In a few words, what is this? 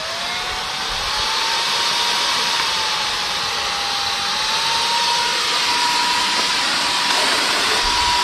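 paint sprayer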